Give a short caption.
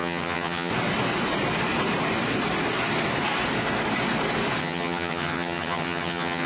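Automatic packaging line running: a steady, dense machine noise from its belt conveyors and flow-wrapping machine.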